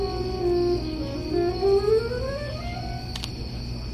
The College of New Jersey, Pennington Road, Ewing Township, NJ, USA - Saxophones
Saxophones rehearsing at night